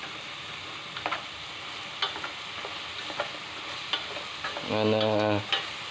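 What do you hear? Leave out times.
Braising chicken sizzling in a stainless steel pot as it is stirred, the utensil clicking against the pot now and then.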